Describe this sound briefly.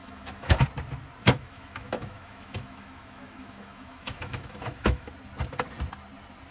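Clear plastic refrigerator vegetable drawer being pulled open and handled, giving sharp plastic clacks and knocks.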